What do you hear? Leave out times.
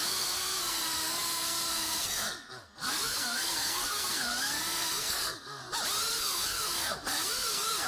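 Brushless motors and propellers of a GEPRC 3.5-inch FPV quadcopter in flight: a loud buzzing whine whose pitch keeps rising and falling with the throttle. It cuts out briefly several times, about five brief drops.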